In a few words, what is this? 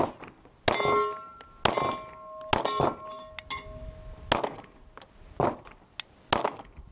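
pistol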